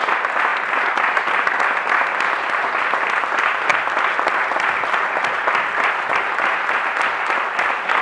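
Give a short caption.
Audience applause in a concert hall: many people clapping, steady and sustained without a break.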